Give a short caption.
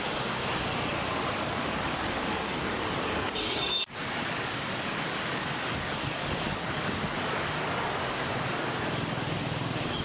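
Strong storm wind rushing through tree foliage and buffeting the microphone: a loud, steady rush of noise.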